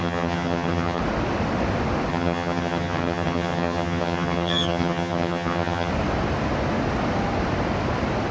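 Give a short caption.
A gull giving four short, high calls.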